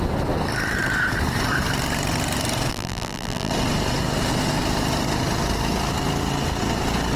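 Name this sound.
go-kart engine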